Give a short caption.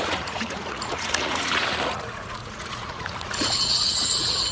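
Spinning reel being cranked to bring in a hooked pink salmon, its thin high whine coming and going in three spells, over water lapping and a steady low hum.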